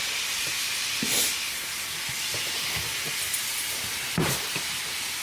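Soft handling noises as a puppy is held and rubbed by hand: faint rustles and taps over a steady hiss, with one sharp knock about four seconds in.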